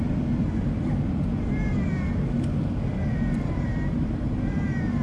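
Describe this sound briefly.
Steady cabin noise of a Boeing 737-700 on its landing approach, heard inside the cabin at a window seat over the wing: a loud, even low rumble from the CFM56-7B engines and the airflow past the fuselage.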